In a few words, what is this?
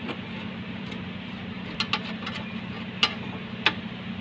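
hand tools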